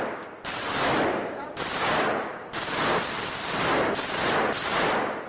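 Compact submachine gun firing about six short bursts of fully automatic fire, roughly one a second, each ringing on in the echo of an indoor range; the firing stops a little before the end.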